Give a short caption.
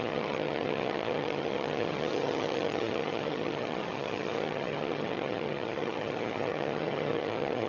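Yokohama Minatomirai Railway Y500-series electric train pulling out, its cars rolling past close by with a loud, steady rumble and a steady hum-like tone.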